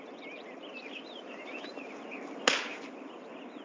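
Birds chirping over a steady outdoor hiss, with one sharp smack about two and a half seconds in.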